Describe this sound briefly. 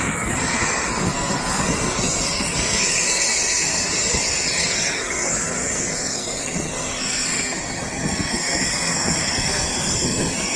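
Jet aircraft engine noise, loud and steady.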